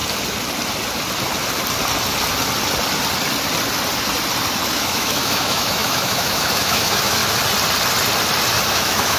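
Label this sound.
stream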